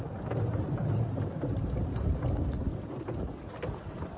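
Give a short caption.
Wind buffeting a phone microphone.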